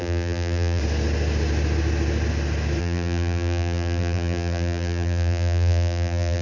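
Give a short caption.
Passenger train of LHB coaches rolling past on electrified track: a steady rumble and clatter of wheels on the rails.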